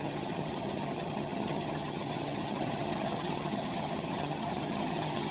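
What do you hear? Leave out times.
Kubota DC-93 rice combine harvester running under load while harvesting: a steady diesel engine drone mixed with the rush of the cutting and threshing machinery.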